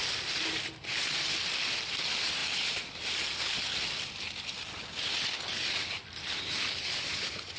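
Wet strawberry leaves rustling as a hand pushes through the plants, in uneven surges of rustle.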